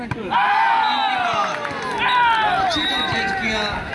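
A loud shouting voice over crowd babble: two long, high calls, each falling in pitch.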